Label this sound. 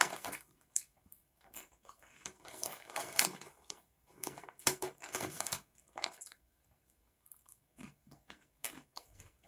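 chewing chips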